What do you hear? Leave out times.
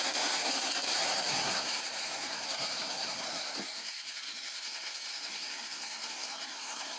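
Electric motors and geared drivetrains of two RC crawler trucks, a Traxxas TRX4 Sport and a Redcat Gen 8, whining under full load as they pull against each other on a tow chain, with tyres scrubbing on asphalt.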